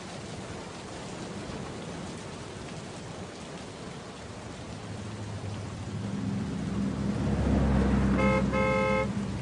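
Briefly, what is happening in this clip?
Steady rain falling.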